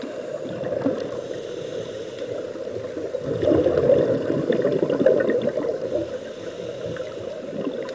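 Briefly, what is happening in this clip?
Underwater rush of water from a strong drift current.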